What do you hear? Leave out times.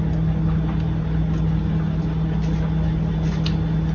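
Steady low hum of a kitchen appliance, with a few faint ticks.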